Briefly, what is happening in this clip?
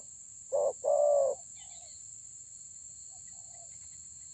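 Spotted doves cooing: repeated short two- and three-note coo phrases.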